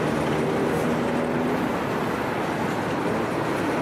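Empty coal hopper cars rolling past on the rails, a steady run of wheel-on-rail noise with a few faint tones in the first two seconds.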